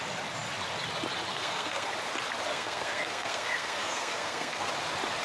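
Stream water flowing steadily, an even rushing babble.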